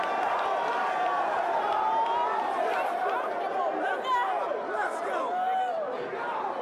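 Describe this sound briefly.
A crowd of many people cheering and shouting at once in a large hall.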